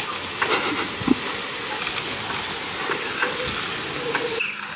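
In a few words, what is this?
insect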